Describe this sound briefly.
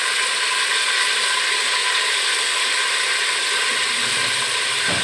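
Chunks of beef shank frying in hot oil in an aluminium pot.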